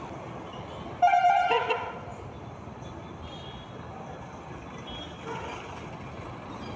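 A vehicle horn honks once, loud, for under a second about a second in, over a steady din of engines and traffic.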